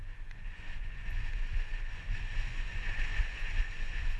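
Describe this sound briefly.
Mountain bike running fast down a gravel and dirt forest trail, heard from a helmet-mounted camera: steady wind rush and rumble on the microphone mixed with tyre and chassis rattle.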